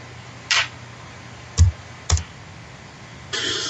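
Three faint, separate clicks from computer controls, such as those used to advance a slide, spread over the first two and a half seconds, then a short breath in near the end.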